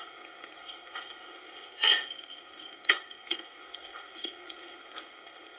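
Metal teaspoon clinking and scraping against a china plate as sugar is sprinkled and the grapes are rolled in it. One sharp clink comes about two seconds in, followed by a few lighter taps.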